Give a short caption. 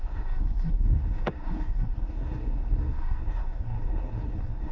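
Steady low road and engine rumble heard inside a VW Polo's cabin while cruising at about 50 km/h.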